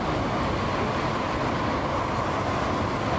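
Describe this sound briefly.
Toei Asakusa Line 5500 series electric train passing through a station at high speed without stopping.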